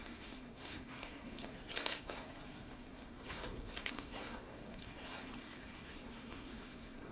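Soft glue-and-borax slime being stretched and squeezed by hand: faint sticky squishing with a few short crackles and pops, the sharpest about one and a half seconds in and another cluster about three and a half seconds in.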